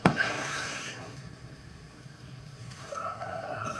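A sharp knock followed by about a second of scraping, then a rooster starts crowing about three seconds in, a steady, slightly falling call held for a couple of seconds.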